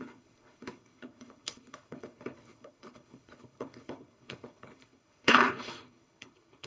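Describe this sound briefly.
Small plastic clicks, taps and rubbing from a Hyundai Getz steering column stalk switch being taken apart by hand.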